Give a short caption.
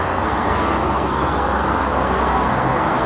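Road traffic.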